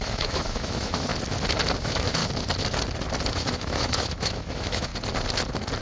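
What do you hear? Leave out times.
Strong wind buffeting the microphone in a constant gusty rush, with rain, close to a wedge tornado.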